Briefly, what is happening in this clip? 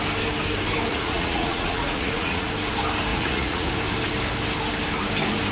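Aquarium water circulation running: a steady rush of moving water with a steady low hum under it.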